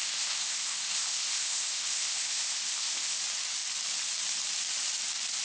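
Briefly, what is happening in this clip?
Chicken strips sizzling steadily on a hot ridged grill pan, with a few small crackles.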